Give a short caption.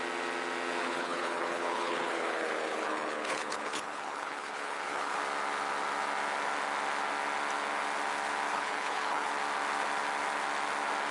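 Paramotor engine and propeller running steadily in flight.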